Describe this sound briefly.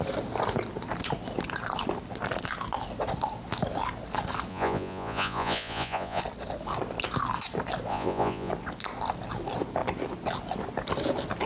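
A person crunching and chewing cola space candy, with a dense, irregular run of crisp cracks and bites.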